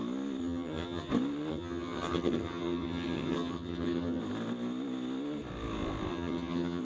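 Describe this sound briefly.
Yamaha YZ250 two-stroke dirt bike engine revving up and down while riding, its pitch rising and falling repeatedly as the throttle is worked and gears change, with occasional sharp clicks and clatter.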